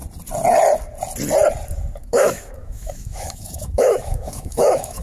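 English bulldog giving five short, loud barks, three in quick succession about a second apart, then a pause and two more.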